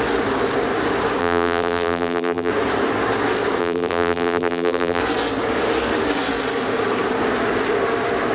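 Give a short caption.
Field of NASCAR stock cars running at racing speed around the oval, their V8 engines making a steady loud roar. The pitch of single cars slides up and down as they pass.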